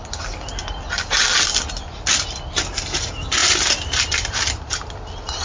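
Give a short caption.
Scandi-grind bushcraft knife slicing through tissue paper: a long run of short, quiet, irregular cutting and rustling strokes, testing the sharpness of the freshly stropped edge.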